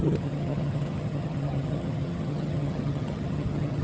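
Patrol car engine running with a steady low hum, after a brief louder rumble at the very start.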